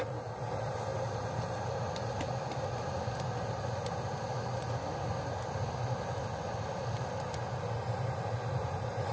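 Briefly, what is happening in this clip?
Steady roaring rush of a flame lighting the smokehouse stove, with a low hum underneath.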